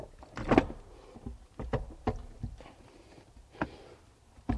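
Irregular knocks and thuds of a car battery being set down into its under-seat floor tray and worked into place under the hold-down lip, with a louder thud about a second in and more knocks near the end.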